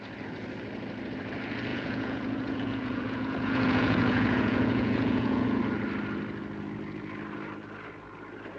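Propeller airplane flying overhead: its engine grows louder, is loudest about halfway through, then fades away.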